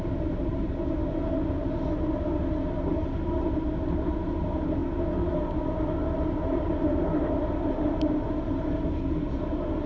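Detroit People Mover car running steadily along its elevated track, heard from on board: an even rumble of steel wheels on rail under a constant hum of several steady tones from its linear induction motor drive.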